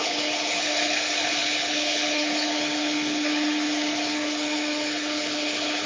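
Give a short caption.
CNC router spindle running with a steady whine as its bit carves a mahogany panel.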